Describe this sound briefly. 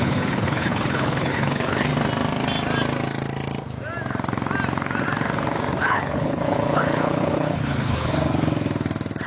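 A pack of motorcycles running together as they escort a bullock cart, growing louder as they approach, with men's voices shouting over the engines.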